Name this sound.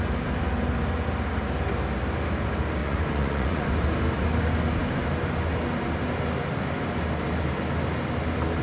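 diesel engine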